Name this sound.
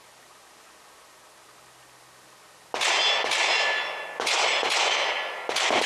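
gunshot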